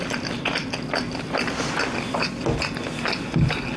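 Close-miked chewing: a person eating with many small wet, crunchy clicks, and two louder dull knocks in the second half.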